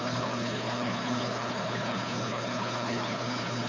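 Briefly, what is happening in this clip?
Corded electric hair clippers running with a steady low buzz as they cut short hair on the head.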